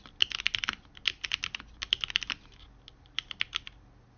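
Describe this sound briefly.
Kafka TKL mechanical keyboard in its O-ring mount, typed on fast.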